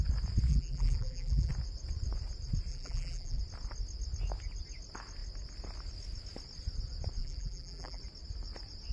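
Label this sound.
insects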